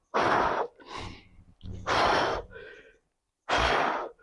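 A man breathing hard through a set of crunches: three loud, forceful exhales about every second and a half, with fainter breaths between them.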